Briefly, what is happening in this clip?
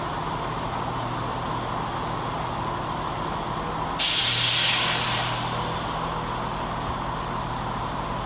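ScotRail Class 170 Turbostar diesel multiple unit idling at the platform.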